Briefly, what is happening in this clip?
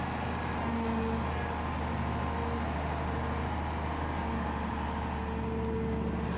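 Hyundai Robex crawler excavator's diesel engine working under hydraulic load, a steady low drone whose pitch rises and falls as the bucket digs sand and the boom swings to load a dump truck.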